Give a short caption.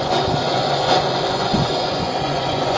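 Handheld gas-cartridge blowtorch burning with a steady hiss, with a few short crackles from burning straw.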